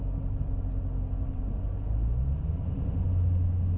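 Dodge Challenger's engine and road rumble heard from inside the cabin while driving. The engine note rises about halfway through and then holds steady.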